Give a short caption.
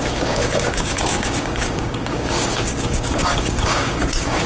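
Small bristle brush scrubbing soapy water around the pistons of a four-piston motorcycle brake caliper, the bristles scratching and rubbing in repeated strokes with scattered clicks and a few knocks as the caliper is handled. A faint steady hum sits underneath.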